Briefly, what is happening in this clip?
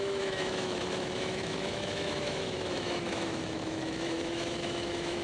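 Sport motorcycle engine heard from an onboard camera.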